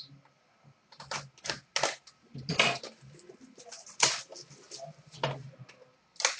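Irregular sharp clicks and short scraping rasps of a sealed trading-card pack being slit open with a small knife and handled, about a dozen in all, with quiet gaps between.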